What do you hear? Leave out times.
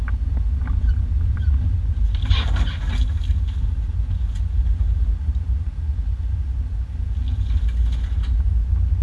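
1991 Isuzu Trooper driving along a rough dirt two-track, heard from inside the cab: a steady low engine and road rumble, with a few brief sharper noises from the body and trail scattered through it.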